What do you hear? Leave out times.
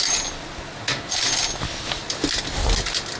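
JUKI DSU-142 cylinder-bed industrial sewing machine stitching a leather bag handle in short runs.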